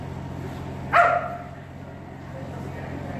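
A Kerry Blue Terrier barks once, sharply, about half a second in, over a steady low hum.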